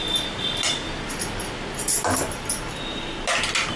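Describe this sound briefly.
Steel ladle clinking against the rim and sides of a non-stick pot of fried rice.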